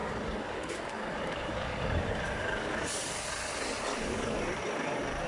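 Heavy diesel trucks running with a steady low rumble, and a sudden hiss of air brakes letting off air about two and a half seconds in, fading after about a second.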